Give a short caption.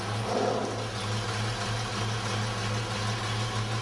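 Praga RN truck's engine running.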